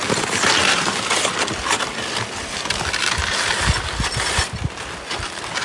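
Footsteps crunching in snow with a loaded sled scraping along over the snow behind them, a stream of irregular knocks that slowly fades as the walker moves away.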